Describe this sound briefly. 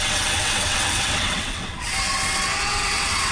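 Electric motors and plastic gear trains of a LEGO Technic Liebherr R 9800 excavator model whirring steadily as it drives and moves under app control.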